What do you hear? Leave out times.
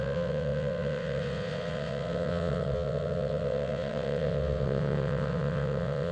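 FPV quadcopter's electric motors and propellers whining steadily, the pitch wavering up and down with throttle as it cruises, over a low rushing noise.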